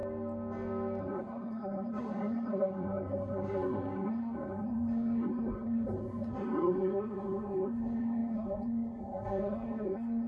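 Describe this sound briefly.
The 'Osanna' bell of Leipzig's Nikolaikirche, tuned to G below middle C, swinging and ringing on its own.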